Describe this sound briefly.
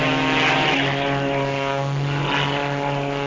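Piston engine and propeller of an aerobatic biplane flying a smoke display: a loud, steady droning note that shifts in pitch a few times.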